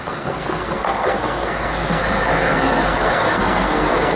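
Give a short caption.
Diesel multiple unit approaching and running past along the platform line.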